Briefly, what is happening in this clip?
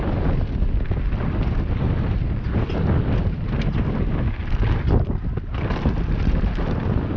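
Wind buffeting the microphone on a fast mountain-bike run, with tyres rolling over a hard-packed dirt trail. Frequent short knocks and rattles come through as the bike goes over bumps.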